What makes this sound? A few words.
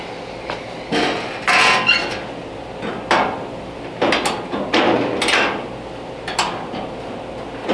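door latch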